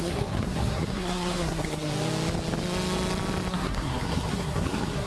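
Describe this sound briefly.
DJI Phantom 2 quadcopter's electric motors and propellers running with a steady hum, the pitch shifting up and down several times.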